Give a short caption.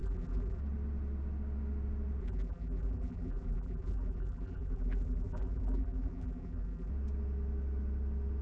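Valmet 860 forwarder's diesel engine running steadily, heard from inside the cab while the log crane is worked.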